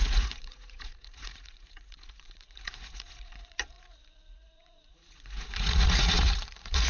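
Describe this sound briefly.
Mountain bike crashing and tumbling into grass.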